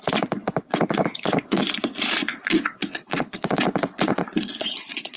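Rapid, irregular crackling and clicking from something handled close to the microphone.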